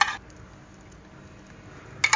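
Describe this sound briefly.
A steel spoon clinking against a metal bowl as lemon syrup is scooped out and spooned over basbousa.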